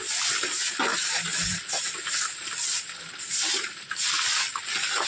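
Water splashing and sloshing in irregular bursts, several rushes a second or so apart.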